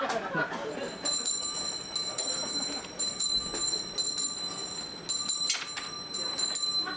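A hand bell rung over and over, starting about a second in and ringing on steadily, with voices from the audience around it.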